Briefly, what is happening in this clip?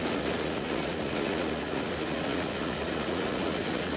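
Steady rush of wind and road noise on a motorcycle-mounted action camera's microphone at road speed, with the motorcycle's engine running underneath.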